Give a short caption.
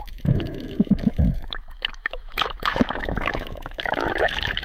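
Muffled gurgling and sloshing of water heard underwater, rising and falling irregularly.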